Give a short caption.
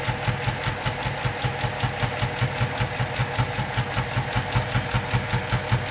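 Domestic sewing machine running steadily, the needle stitching through the layers of quilt fabric with a fast, even clatter over the motor's hum.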